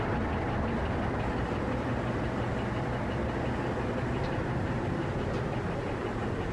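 Banvil Orange Line 140 cm ceiling fan running at speed: a steady rush of air from the blades over the motor's hum, with a faint fast ticking.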